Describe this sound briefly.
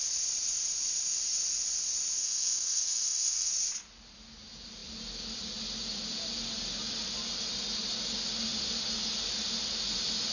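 Aluminium pressure cooker letting off steam past its weight with a steady loud hiss: the pressure-release whistle, counted to time the cooking.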